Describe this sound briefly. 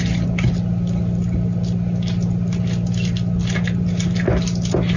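Metal spoon stirring chopped dates soaked in milk in a ceramic bowl, with scattered clinks of the spoon against the bowl.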